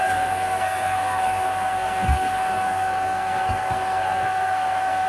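Room tone: a steady hiss with a thin constant whine, and a soft low thump a little over two seconds in.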